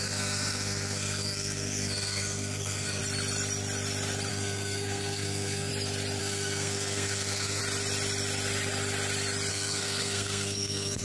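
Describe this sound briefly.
Handheld heat gun running steadily: a constant motor hum and whine under a rush of blown air.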